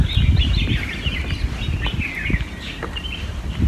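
Small birds chirping in the trees, short high calls scattered throughout, over a low rumble of wind on the microphone.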